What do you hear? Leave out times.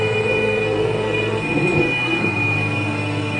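Stepper motors of a TinyBlue desktop CNC router whining as the axes make a series of moves, each at a steady pitch with short pauses between.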